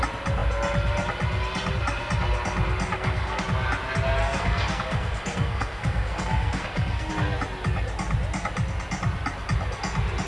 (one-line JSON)
{"title": "Towcester, UK - british motorcycle grand prix 2022 ... moto grand prix ...", "date": "2022-08-06 09:49:00", "description": "british motorcycle grand prix 2022 ... moto grand prix free practice three ... dpa 4060s on t bar on tripod to zoom f6 ... plus the disco ...", "latitude": "52.08", "longitude": "-1.02", "altitude": "158", "timezone": "Europe/London"}